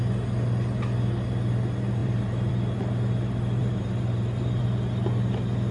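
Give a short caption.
Steady low hum of a rolled-ice-cream cold-plate machine's refrigeration compressor.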